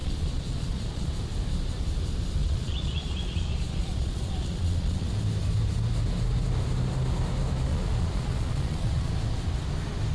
Xinlong Park, Da'an Dist. - Cicadas and Birds
in the Park, Cicadas cry, Bird calls, Traffic Sound